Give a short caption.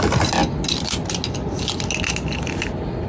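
Pen scratching on planner paper in short strokes, crossing out tasks, amid small clicks and taps of pens being handled on a desk. One sharper knock.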